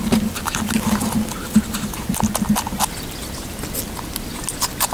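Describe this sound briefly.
Eating: crunching bites and chewing of raw green vegetables, with irregular sharp clicks throughout and a metal spoon scraping a bowl of rice.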